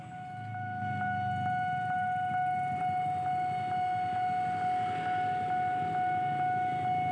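A railway warning signal: one steady, high-pitched tone held without a break, with faint regular ticks beneath it.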